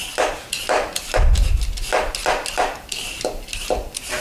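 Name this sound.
vegetable peeler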